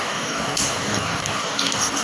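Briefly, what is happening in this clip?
Foil and paper wrapper of a chocolate bar being handled.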